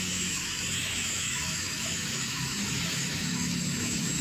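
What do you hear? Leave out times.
LPG welding torch flame burning steadily with a rushing hiss, over a low, uneven hum, while aluminium is being welded.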